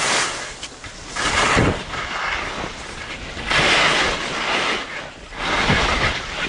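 Skis carving turns on packed snow: a scraping swish that swells about every two seconds with each turn, over wind rushing across the camera's microphone.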